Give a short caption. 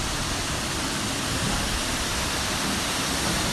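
Düden Waterfall's water pouring and crashing, heard from the rock cave behind the falls.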